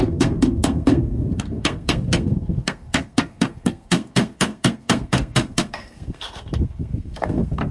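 A mallet tapping rapidly along the edge of an aluminium folded facade panel, about four to five even knocks a second, to seat it so the next panel won't stand off. The run stops about five and a half seconds in, and a few scattered knocks follow.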